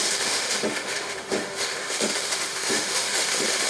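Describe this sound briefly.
Steam wand of a Casabrews 4700Gense espresso machine hissing steadily, opened slightly to purge condensation.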